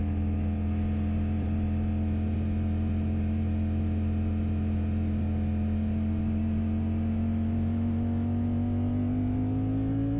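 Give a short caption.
Ducati Streetfighter V4S's V4 engine breathing through an Arrow aftermarket exhaust, heard from the bike itself.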